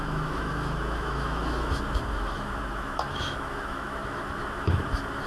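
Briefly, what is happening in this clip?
Pencil drawing on paper: a few faint taps and scrapes.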